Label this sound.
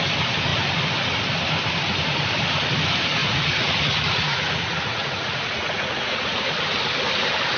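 stream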